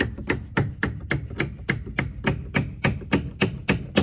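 Hammer tapping a wooden wedge in quick, even strokes, about four a second, driving a bowed tongue-and-groove board tight against its neighbour to close the gap at the joint.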